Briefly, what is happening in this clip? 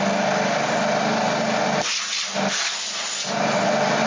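Milling machine spindle running steadily with an end mill cutting a flat on a Delrin part, a constant mechanical hum.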